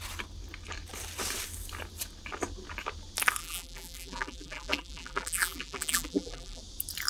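Close-miked chewing of crunchy chocolate snacks: wet mouth sounds with scattered crunches and small clicks. Near the end a drink is lifted to the mouth and sipped from a cup.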